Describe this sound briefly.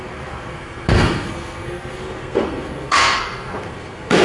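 A bat hitting balls in a batting cage.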